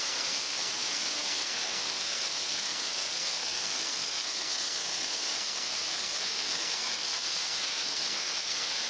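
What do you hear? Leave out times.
Waterfall pouring down rock faces: a steady, even rush of falling water.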